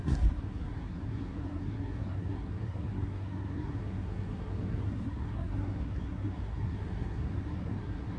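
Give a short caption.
Steady road and engine noise inside a moving car's cabin.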